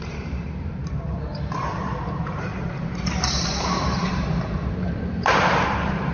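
Badminton rackets striking a shuttlecock in a doubles rally: a few light hits, then two loud sharp strikes about a second apart near the end, over a steady low hum.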